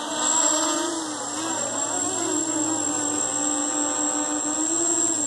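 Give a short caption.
QAV250 quadcopter's Emax MT2204 brushless motors spinning 5040 bullnose propellers, a buzzing whine whose pitch rises and falls continually as the throttle changes.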